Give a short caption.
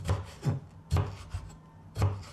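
Kitchen knife cutting through tofu onto a wooden cutting board: a run of repeated sharp knocks.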